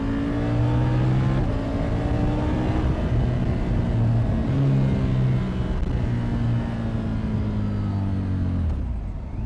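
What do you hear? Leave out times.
Triumph Tiger 850 Sport's three-cylinder engine, heard from on board while riding: it rises and falls in pitch several times as the bike accelerates, shifts gear and eases off, with wind and road noise underneath.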